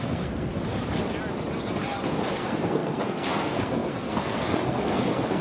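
Steady wind noise on the microphone over the rush and slosh of choppy water around a small boat under way. It cuts off suddenly to dead silence about five and a half seconds in.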